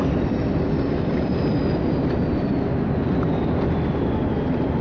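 Motor yacht's engines idling as a steady low rumble, with a faint high whine slowly falling in pitch.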